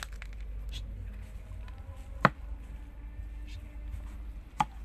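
Kitchen knife chopping on a cutting board: four separate strikes a second or two apart, the third the loudest.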